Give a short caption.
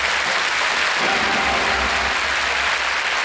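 Audience applauding.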